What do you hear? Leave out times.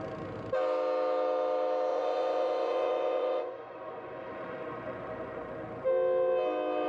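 Sand cast Airchime K5H five-chime train horn.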